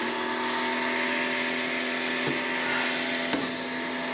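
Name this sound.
pressure washer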